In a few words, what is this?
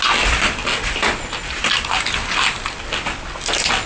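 chewing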